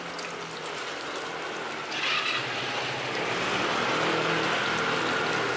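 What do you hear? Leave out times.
Scallion bread dough deep-frying in a wide wok of hot oil.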